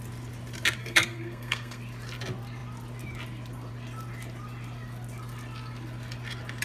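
A few short clicks and taps as raw sausages are cut open by hand on a glass cutting board, over a steady low hum.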